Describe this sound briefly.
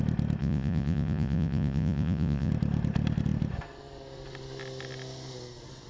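Yamaha YZF-R1 inline-four engine idling with a rapid, steady exhaust beat.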